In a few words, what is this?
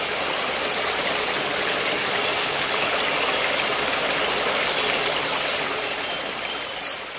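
river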